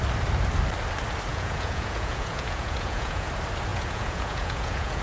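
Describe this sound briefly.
Heavy rain falling steadily with long, low rolls of thunder.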